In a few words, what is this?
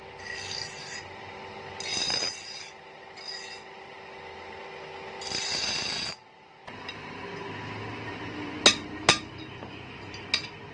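grinding wheel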